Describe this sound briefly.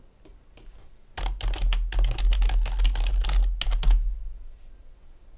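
Typing on a computer keyboard: a few separate clicks.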